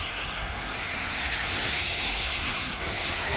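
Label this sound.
rain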